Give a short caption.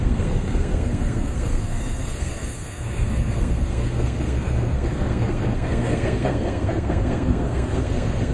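Double-stack intermodal container well cars rolling past at track side. Steel wheels keep up a steady rumble on the rail.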